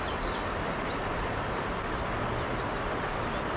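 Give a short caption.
Steady rush of river water flowing over shallow stones, with small birds chirping faintly now and then above it.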